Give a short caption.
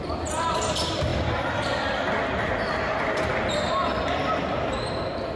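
Basketball bouncing on a hardwood gym floor, with repeated short knocks and sneaker squeaks, over steady crowd and player chatter echoing in a large gym.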